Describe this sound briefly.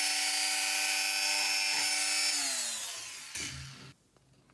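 A power tool runs steadily.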